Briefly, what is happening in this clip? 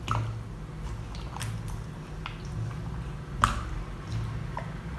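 Wet squelching of a hand working raw chicken pieces through a thick buttermilk marinade in a stainless steel bowl, with scattered short clicks.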